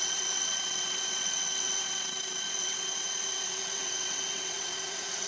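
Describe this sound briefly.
Cordless drill started in a few short trigger blips.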